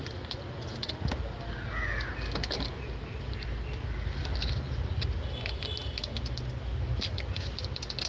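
Crinkling and crackling of the foil-and-paper wrapper as sticks of two-part epoxy putty are peeled open by hand, in many short sharp clicks.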